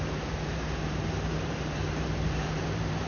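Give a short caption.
Steady low machine hum under an even rushing noise.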